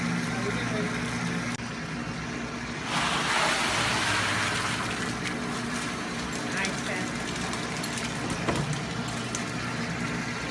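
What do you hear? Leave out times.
Whirlpool cold tub's water pump running with a steady hum, its jets churning the iced water.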